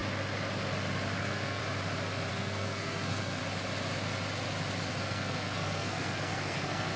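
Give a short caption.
Tractor engine running steadily under work, with a low hum.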